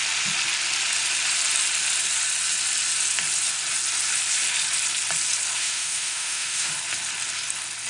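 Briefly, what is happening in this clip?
Chopped onions sizzling as they fry in hot oil in a metal pot, stirred with a wooden spoon.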